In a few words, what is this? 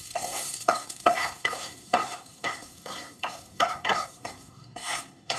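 frying pan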